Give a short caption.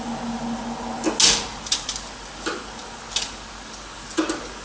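Canaries hopping and pecking in a wire cage: irregular light taps and clicks from feet on perches and cage floor and beaks picking at seed and nesting material.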